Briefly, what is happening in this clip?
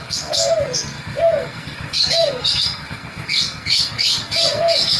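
Spotted dove (Kelantan-type tekukur) cooing, repeating short phrases of two to four falling coo notes with brief pauses between phrases. Short, sharp high chirps from other birds are mixed in.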